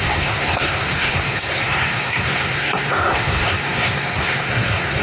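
Chicken and masala frying in a non-stick pan, a steady low sizzle, while a metal spatula stirs it, with about five short taps and scrapes of the spatula against the pan.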